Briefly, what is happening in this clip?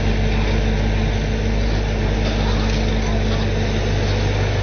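Construction site with a steady low hum and scraping.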